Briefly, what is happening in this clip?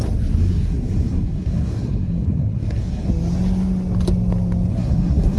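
Car engine and road noise heard from inside the cabin of a moving minivan: a steady low rumble with a faint engine tone, and a few light clicks.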